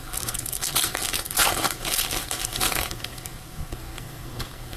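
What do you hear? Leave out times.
Foil trading-card pack wrappers being torn open and crinkled by hand, in irregular bursts.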